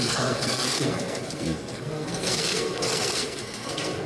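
Camera shutters firing in rapid bursts, four short runs of fast clicking, over a low murmur of voices.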